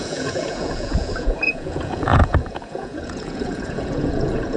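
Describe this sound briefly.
Scuba diver's open-circuit regulator breathing underwater: hissing inhalations and repeated surges of exhaled bubbles rushing past the camera, with a few sharp knocks.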